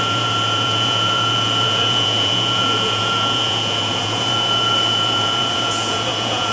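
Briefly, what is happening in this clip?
Machinery of a nutrition-powder production line running steadily: a constant low hum with two steady high-pitched whines over it.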